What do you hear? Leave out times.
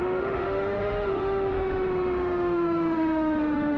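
2012 Yamaha R6's inline-four engine running hard at high revs, with wind rush.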